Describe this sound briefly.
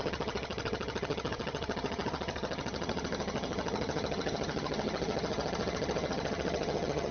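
Briggs & Stratton Professional Series 19.5 hp lawn mower engine running steadily after being hotwired and started, with a rapid even firing beat.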